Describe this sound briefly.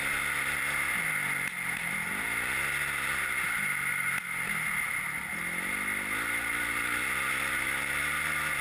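Yamaha WR450F's single-cylinder four-stroke engine through an Akrapovič exhaust, climbing and dropping in revs again and again as the bike accelerates and backs off while riding. A steady rushing noise runs underneath, with a couple of brief knocks.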